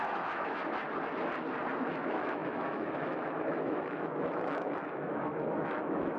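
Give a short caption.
Jet noise from a BAE Nimrod's four Rolls-Royce Spey turbofan engines during a display flypast: a loud, steady rushing sound that holds level throughout.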